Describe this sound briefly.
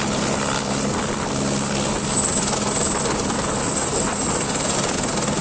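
Shuttle helicopter landing, its rotor and engine noise loud and steady throughout.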